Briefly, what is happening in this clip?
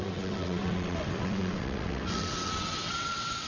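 City street traffic at an intersection.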